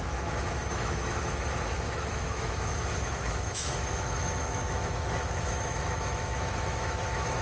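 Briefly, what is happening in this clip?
Norfolk Southern GE diesel locomotives at the head of a freight train running at low speed.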